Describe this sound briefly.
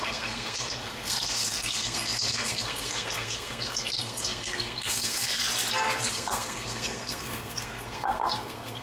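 Chicken pieces coated in egg white and cornflour sizzling as they deep-fry in hot oil in a steel kadhai, a steady crackling hiss.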